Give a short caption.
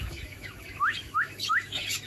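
Cockatiels calling: a series of short rising whistled chirps.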